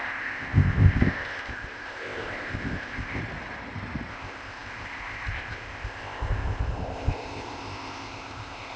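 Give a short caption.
Cars passing on a road, a rush of tyre noise that swells and fades.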